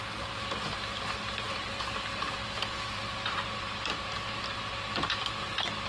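Scattered light clicks and taps of a hand tool and small metal parts as a bolt is worked loose on a reloading press, irregular rather than rhythmic, with a few sharper clicks in the last couple of seconds.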